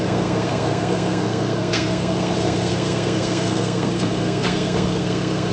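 Polar 115X hydraulic guillotine paper cutter running steadily with a low motor hum between cuts, while a stack of paper is slid across its steel table, with brief paper swishes about one and a half and four and a half seconds in.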